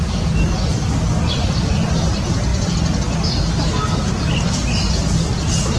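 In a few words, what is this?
ambience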